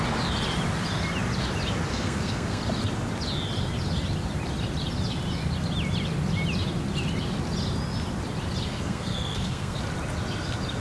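Small birds chirping and whistling in many short, separate calls over a steady low background rumble.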